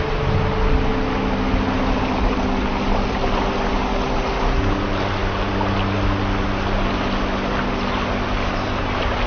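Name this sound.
creek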